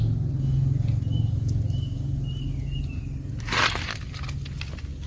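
Puppies scuffling and play-fighting on dry dirt and debris, rustling and scraping, with a sudden loud scrape about three and a half seconds in.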